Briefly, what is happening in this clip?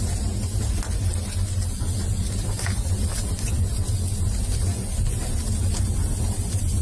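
Wood fire of sawn timber offcuts burning with a steady low roar of flames, broken by a few sharp crackles from the burning wood.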